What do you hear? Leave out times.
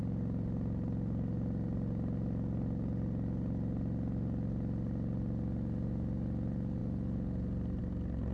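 Triumph Scrambler 1200 XC's parallel-twin engine under way, heard raw from the bike.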